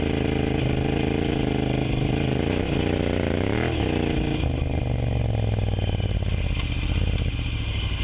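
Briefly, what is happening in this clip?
Honda NC750X's 745 cc parallel-twin engine revving up and down under throttle while riding on loose sandy-clay ground.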